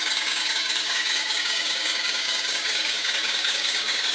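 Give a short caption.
Steady whirring, rattling noise from a running machine.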